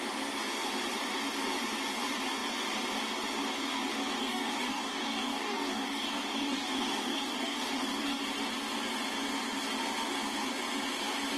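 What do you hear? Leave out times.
Waterfall rushing: a loud, steady, hissing rush of falling water with no low rumble, unchanging throughout.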